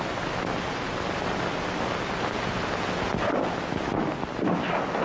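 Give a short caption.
Steady hiss of an old film soundtrack with scattered clicks and pops.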